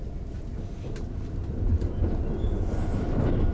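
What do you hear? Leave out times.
Thunderbird limited express train running on the rails.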